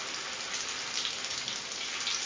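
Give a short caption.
Batter-coated raw jackfruit strips deep-frying in hot oil: a steady crackling sizzle that eases slowly, with a few sharp clicks.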